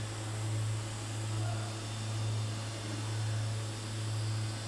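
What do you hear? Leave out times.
Automatic orbital pipe-welding machine running a weld pass around a pipe joint.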